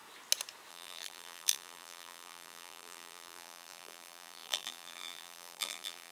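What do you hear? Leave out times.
Metal spoons clinking against each other and against a glass bowl and baking dish as cream is spooned out: scattered light clinks and taps.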